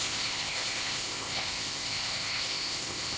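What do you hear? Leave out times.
Air carbon arc gouging with an ArcAir torch and a 3/16 carbon rod: a loud, steady hissing roar of the arc and compressed-air blast cutting out a crack in a steel excavator boom, over a steady engine hum.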